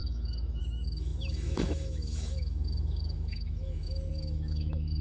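High insect chirping in a steady, evenly spaced pulse over a low steady background hum, with one sharp click about one and a half seconds in.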